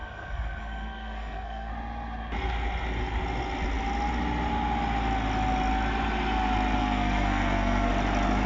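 Massey Ferguson 375 tractor's diesel engine running steadily while working a five-tine chisel plough in dry ground. It sounds distant at first, then from about two seconds in it is close and gets steadily louder, its pitch wavering slightly.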